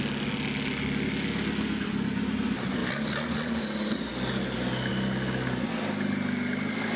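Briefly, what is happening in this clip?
Turbocharged tractor engine running loud and steady at idle.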